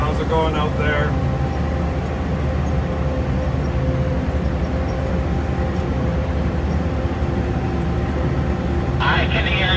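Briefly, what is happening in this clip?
Steady drone of a self-propelled crop sprayer's engine heard from inside its cab.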